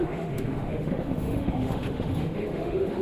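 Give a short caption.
Indistinct talking among several people in a hall, with a few light knocks scattered through it.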